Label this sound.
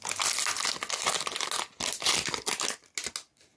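foil wrapper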